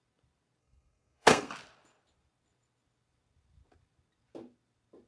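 A single .22 LR rifle shot from a Christensen Arms rifle firing Aquila 40-grain ammunition: one sharp crack about a second in that dies away within half a second. Three faint short knocks follow near the end.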